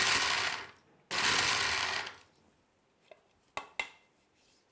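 Small Indian mixer-grinder (mixie) run in two short pulses of about a second each, grinding dry cashew nuts to powder; it is pulsed rather than run long so the cashews don't turn sticky. Near the end, a few light clinks as the lid is lifted off the steel jar.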